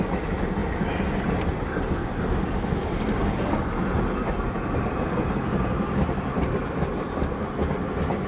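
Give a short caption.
Vintage 1920s subway train of BMT Standard and D-type Triplex cars running past on the tracks.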